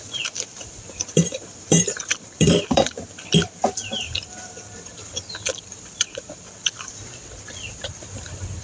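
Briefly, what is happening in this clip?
Chickens clucking off and on, with scattered soft clicks of a fork on a plate and the sounds of someone eating spaghetti.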